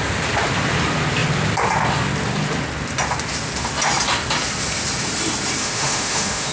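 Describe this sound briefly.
Egg noodles frying with a steady sizzle in an iron wok as a metal spatula stirs and tosses them. The spatula clanks sharply against the wok several times.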